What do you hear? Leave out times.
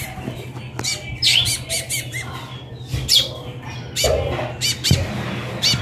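Fledgling songbirds begging with short, high-pitched chirps while the female feeds them in a wire cage. The calls come in scattered bursts.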